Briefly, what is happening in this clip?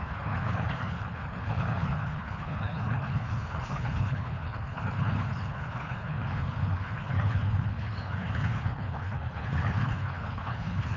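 Double-stack intermodal freight train rolling past: a steady rumble of steel wheels on rail, with regular clickety-clack surges as the well cars pass.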